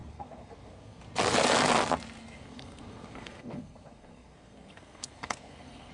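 Car tyre rolling over and crushing a foil-wrapped chocolate figure on asphalt: one loud crunch with foil crackle lasting under a second, about a second in. Later the tyre flattens a plastic toothpaste tube, with two sharp cracks close together.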